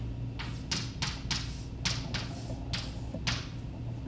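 Chalk writing on a blackboard: about nine short taps and scrapes in quick, uneven succession, over a steady low hum.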